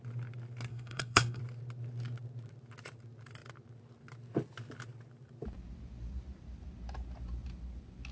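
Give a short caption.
Plastic casing of a Sony Discman D-E200 portable CD player being handled and pressed together: scattered light clicks and taps.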